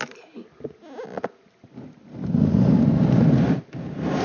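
A click, some rustling, then a long scraping rumble and a shorter one near the end: a plastic reptile tub being slid along its rack shelf.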